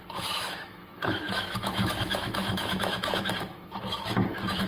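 Wire whisk beating thick orange curd in a small metal saucepan: a fast, continuous rattle of the wires scraping the pan, breaking off briefly about a second in and again near four seconds.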